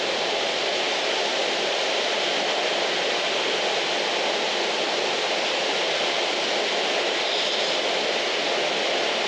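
Steady rain falling on tiled roofs and garden trees, an even, unbroken hiss.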